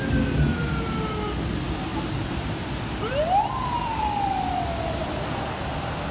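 A whistle-like tone gliding slowly down in pitch, then, a little over two and a half seconds in, sweeping quickly up and sliding slowly down again, over a steady low background rumble.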